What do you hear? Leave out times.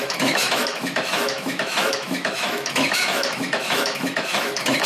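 1907 Blackstone 3 hp hot bulb oil engine running: a steady, fast metallic clatter of its valve gear and moving parts.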